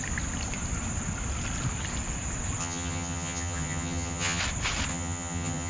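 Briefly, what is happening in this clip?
Water sloshing and splashing as a person wades chest-deep in a muddy stream, hands working underwater at a small fishing net.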